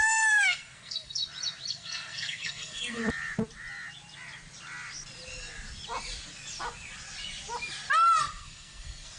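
Male Indian peafowl (peacock) giving two loud calls, each under a second long and rising then falling in pitch: one at the very start and one near the end.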